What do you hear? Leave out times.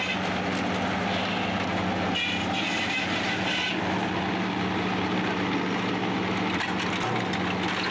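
Circular sawmill running: a steady machine hum from the saw and the log carriage on its rails.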